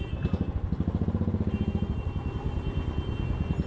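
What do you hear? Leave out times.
Royal Enfield motorcycle engine running steadily under way in heavy traffic, while other vehicles' horns honk again and again.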